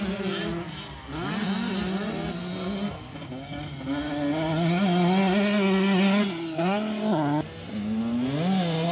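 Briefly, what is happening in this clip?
Several motocross bikes, among them a KTM 125cc two-stroke, revving hard and backing off as they ride the track. Their engine notes rise and fall over and across one another, with brief dips in between.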